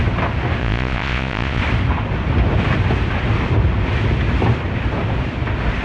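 Strong typhoon wind blowing and gusting, with a heavy low rumble of wind on the microphone and a few sharper gusts.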